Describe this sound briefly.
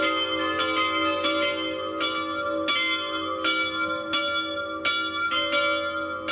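Full peal of five Rincker church bells, tuned e'' g'' a'' c''' d''', swinging and striking in an overlapping pattern.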